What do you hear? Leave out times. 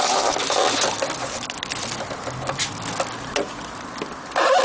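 Overlock sewing machine's motor running in two short bursts, with a single sharp click in between.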